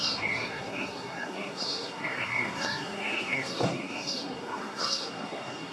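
Sparrows chirping, a quick run of short repeated chirps with some lower warbled notes among them. A single short knock comes a little after the middle.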